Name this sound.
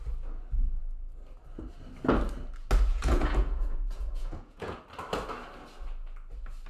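handling noise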